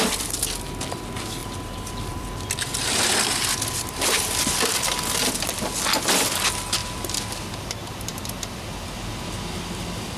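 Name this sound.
photocopier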